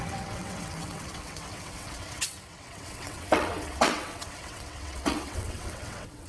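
Marinated beef slices sizzling in a pan over medium heat, with a utensil knocking sharply against the pan four times as the beef is stirred.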